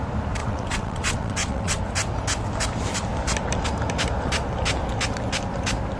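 Small plastic pump spray bottle of plain water spritzed over and over in quick hissing puffs, about three to four a second. A brief squeak comes right at the end.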